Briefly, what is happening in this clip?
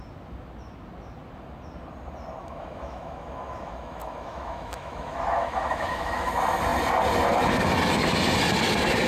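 Class 390 Pendolino electric express train passing through a station at speed.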